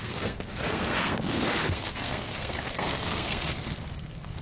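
Close rustling and crinkling of leaves and clothing brushing against the phone, loudest about one to two seconds in.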